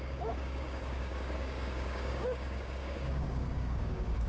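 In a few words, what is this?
tractor engine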